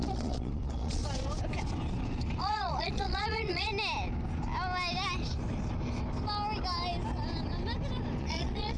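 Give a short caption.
Loud, steady road and wind rumble inside a car moving at highway speed. High-pitched voices call out over it again and again.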